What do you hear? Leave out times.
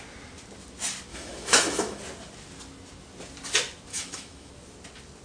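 A handful of sharp knocks and clatters, about six, from a wooden arrow and bow being picked up and handled.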